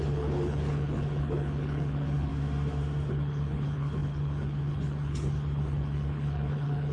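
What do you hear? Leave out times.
Running noise of a Yokohama Municipal Subway 3000A-series train with Mitsubishi GTO-VVVF drive, heard from inside the passenger car: a steady low hum and rumble of the moving train.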